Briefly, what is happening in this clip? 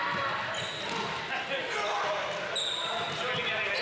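A group of students talking and calling out over one another in a large echoing sports hall, with running footsteps and a few brief sneaker squeaks on the court floor as they play a chasing game.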